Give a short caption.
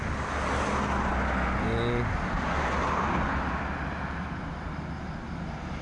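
Road traffic.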